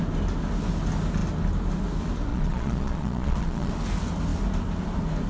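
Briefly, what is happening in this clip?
Inclined station lift running, a steady low hum and rumble heard inside its glass cabin.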